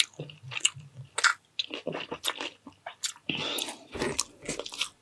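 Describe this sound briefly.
A person chewing and biting crunchy food close to the microphone, with a dense, irregular run of crunches.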